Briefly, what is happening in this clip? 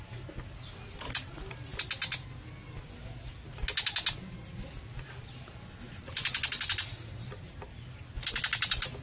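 Young tiger shrike giving harsh rattling chatter calls.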